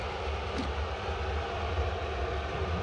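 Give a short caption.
Pellet burner firing in a boiler: a steady rushing noise of the flame and its blower fan, with a deep rumble underneath.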